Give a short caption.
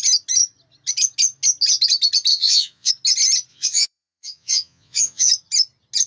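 Caged Fischer's lovebirds chirping and chattering.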